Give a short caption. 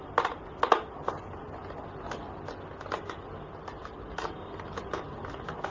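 Scattered small clicks and clinks as a screwdriver works the screws out of a Lenovo G50 laptop's plastic bottom cover and the screws are handled.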